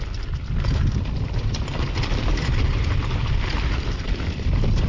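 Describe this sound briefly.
Wind buffeting the microphone of a mountain bike's handlebar camera while the bike runs down a rocky dirt trail. Tyres crunch over gravel, and there is a constant rattle with many small knocks from the bike over the bumps.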